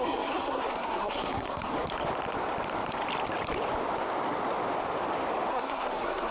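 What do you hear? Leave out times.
River water rushing steadily.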